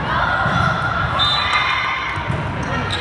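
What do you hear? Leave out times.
Volleyball match sounds in a large gym: the ball being hit and bouncing, with players' voices calling out, all echoing in the hall.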